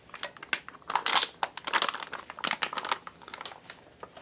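Clear plastic water bag from an enteral feeding-pump set crinkling and rustling as it is handled, its cap closed and the bag hung on an IV pole, with a string of sharp clicks among the rustles.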